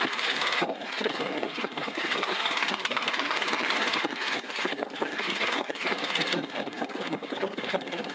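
Helicopter in flight, heard from inside the cabin: a steady, loud mix of engine and rotor noise.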